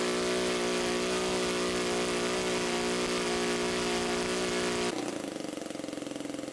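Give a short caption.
Saito FG-19R3 three-cylinder radial four-stroke engine driving its propeller on a thrust stand.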